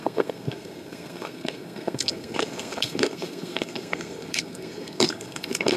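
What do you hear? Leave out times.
Close-miked chewing and crunching of cookies eaten with blue clay paste: many sharp crunches at an uneven pace.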